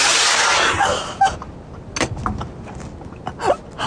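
Model rocket motor igniting at liftoff: a sudden loud rushing hiss that fades away over about a second and a half as the rocket climbs.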